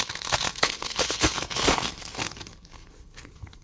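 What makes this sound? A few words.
card pack wrapper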